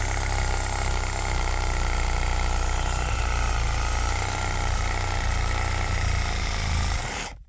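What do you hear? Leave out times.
Makita cordless reciprocating saw cutting through thick, woody cannabis stalks at the base of the plant.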